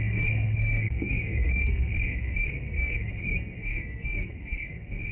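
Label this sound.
cricket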